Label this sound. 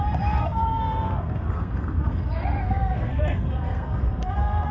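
baseball bat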